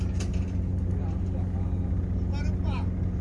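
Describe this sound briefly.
A fishing boat's engine running steadily at idle, a constant low hum, with voices talking over it now and then.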